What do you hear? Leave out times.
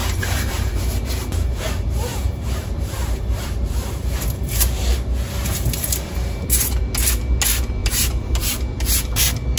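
A cloth rubbing across a stainless steel gas stovetop.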